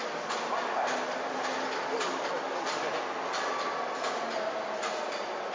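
Overhead travelling crane moving along its runway: a steady running noise with a faint low hum and many irregular sharp clicks and clanks.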